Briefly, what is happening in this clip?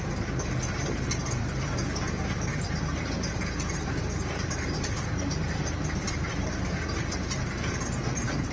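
Combine harvester's diesel engine running steadily at idle.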